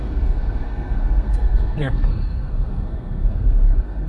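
Steady low road and tyre rumble inside the cabin of a moving electric car, with no engine note.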